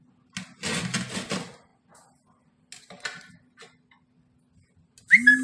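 Polished granite sign plates handled on a granite slab: a hard knock as a plate is set down, then a scraping slide of stone over stone and a few light clicks. Near the end comes the loudest sound, a short high-pitched cry.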